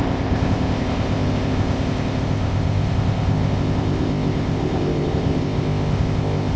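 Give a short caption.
Steady drone of a single-engine piston light aircraft's engine and propeller, heard from inside the cockpit in cruise flight.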